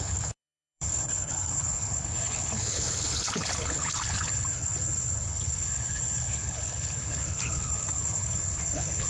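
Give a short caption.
Macaques moving in a pool.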